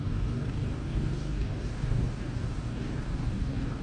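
Street traffic with motorcycle and car engines running close by: a steady low rumble.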